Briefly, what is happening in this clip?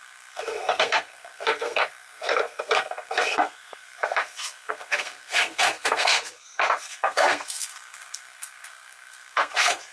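Metal hand plane taking repeated strokes along the edge of a hornbeam board, each stroke a short scraping swish with pauses between.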